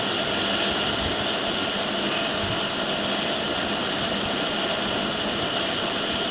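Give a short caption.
Steady droning background noise from a motor-driven machine, an even whir with several fixed humming tones and no change in level.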